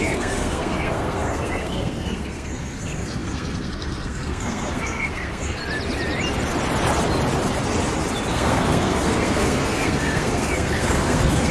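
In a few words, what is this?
birds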